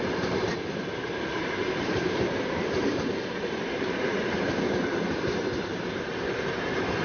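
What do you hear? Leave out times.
Passenger coaches of an express train rolling past close by: a steady loud rumble and rattle of wheels running on the rails, unbroken throughout.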